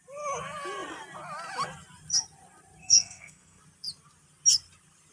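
Young macaque giving a run of high, wavering cries that stop about a third of the way in. Four short, sharp clicks follow over the next few seconds, the second one the loudest.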